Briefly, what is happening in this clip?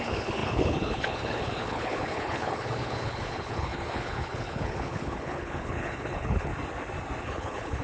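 A motor vehicle's low, steady drone, with irregular low rumbles and thumps over it.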